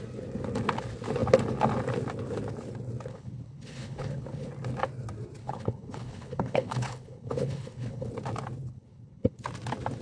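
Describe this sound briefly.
Dry, gritty charcoal chunk crumbled and crushed between bare hands, with dust and grit pattering into a plastic tub.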